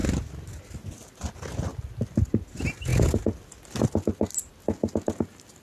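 Birds pecking at seed on a wooden tray feeder: a run of sharp taps on the wood, coming quicker in the second half, after a brief flutter of wings at the start and a short high chirp.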